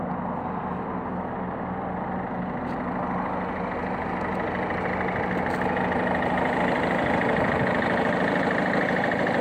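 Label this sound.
diesel engine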